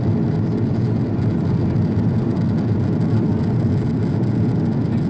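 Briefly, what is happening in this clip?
Steady cabin roar of an Airbus A330-200 airliner in flight: engine and airflow noise heard inside the cabin, low and even, with no change in level.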